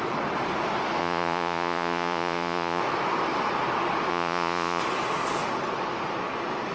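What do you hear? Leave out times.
Boeing 737-800 jet engines running at high power as the airliner rolls along the runway: a loud, steady roar.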